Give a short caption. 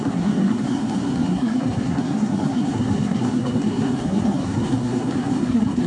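8 HP Briggs & Stratton single-cylinder engine running steadily at a constant speed, driving a homemade rail cart along the track.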